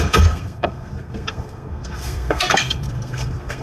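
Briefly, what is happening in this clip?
Steel pry bar knocking and rattling against the lower mount of a rear shock absorber as the stuck shock eye is levered off its mounting.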